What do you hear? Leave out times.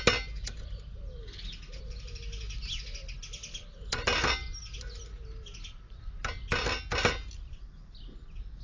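Great spotted woodpecker pecking at a feeder: sharp, irregularly spaced clinking knocks, some in quick runs of two or three, with birds chirping faintly in the background.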